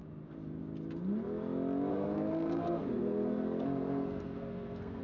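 BMW M2 Competition's 3.0-litre twin-turbo straight-six accelerating, heard from inside the cabin. The revs climb from about a second in, drop sharply on a quick dual-clutch upshift near three seconds, then rise a little more and level off.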